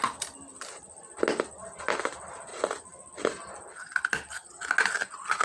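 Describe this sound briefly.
Close-miked biting and chewing of dry clay chunks.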